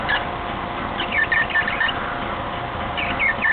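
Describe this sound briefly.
Cockatiel peeping.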